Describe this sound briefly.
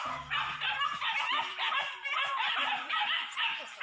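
Several young hunting dogs barking and yelping without pause, their barks overlapping, excited at the sight of a wild boar.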